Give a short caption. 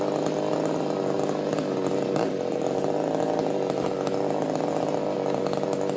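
Chainsaw engine running high in a tree.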